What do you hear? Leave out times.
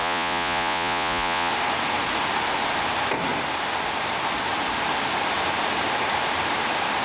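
Steady rush of running water, unbroken throughout, with one short click late on.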